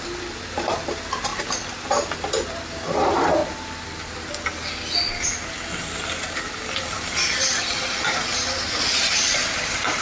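Marinated chicken breast fillets sizzling in oil in a non-stick frying pan, with clicks and scrapes of a metal slotted spoon pushing and turning them. The sizzle grows louder in the second half, with a few sharp knocks of the spoon against the pan.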